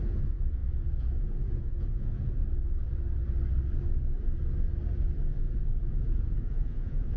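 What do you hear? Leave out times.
Double-decker bus heard from on board as it drives along: a steady low rumble of engine and road noise.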